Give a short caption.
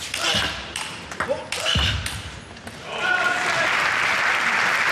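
A fast table tennis rally.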